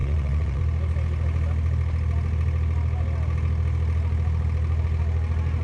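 Abra water taxi's inboard diesel engine running steadily while under way, a loud, even low drone.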